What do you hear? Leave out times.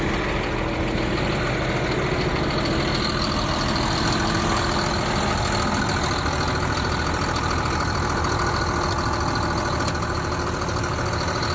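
John Deere 4955 tractor's six-cylinder turbo diesel idling steadily.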